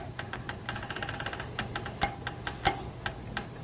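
Light, quick clicking from a rod blank being turned by hand in a rod-wrapping stand while thread winds onto it, about four to five faint ticks a second with two louder clicks midway.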